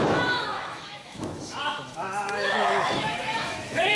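A wrestler's body slamming onto the ring canvas with a single thud right at the start, followed a little later by shouting voices.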